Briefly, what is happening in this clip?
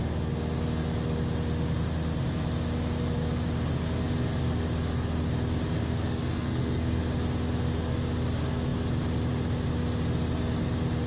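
Light aircraft's engine and propeller in steady cruise, a constant drone with the rush of airflow, heard from inside the cabin.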